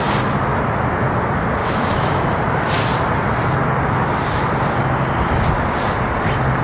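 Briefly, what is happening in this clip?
Steady outdoor background noise with a low hum, and a few faint brief rustles.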